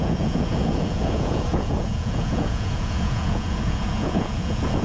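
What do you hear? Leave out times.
Steady wind noise on the microphone of a camera travelling on a road bicycle, a loud low rumble that does not let up.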